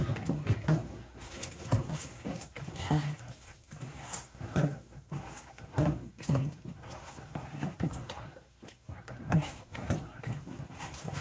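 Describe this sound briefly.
Hands squeezing and scrubbing wet boiled bitter leaves in a plastic bowl: many short, irregular wet squelches and rubbing sounds. This is the washing of the leaves that takes out some of their bitterness.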